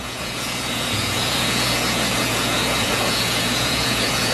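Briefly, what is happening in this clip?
Pet dryer blowing air through a corrugated hose onto a wet guinea pig: a steady rush of air with a thin high whine from the motor.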